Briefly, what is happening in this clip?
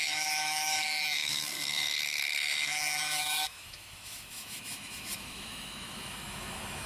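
Dremel rotary tool with a sanding drum running at high speed and sanding cured epoxy filler on a wooden window sash: a steady motor whine with a rough sanding scrape.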